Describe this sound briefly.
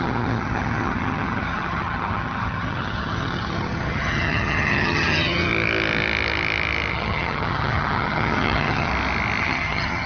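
Highway traffic passing close by.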